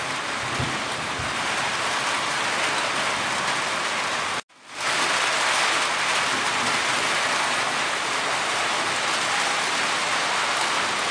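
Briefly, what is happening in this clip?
Steady rain on a corrugated tin roof, with water running and dripping off the roof edge, an even hiss.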